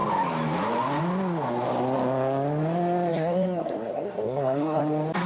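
WRC 2 rally car engine revving hard, its pitch dropping and rising several times with gear changes and throttle. The sound changes abruptly about five seconds in.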